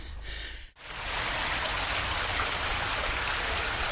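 Steady rushing of a small stream, starting abruptly about a second in; before that, only a low rumble.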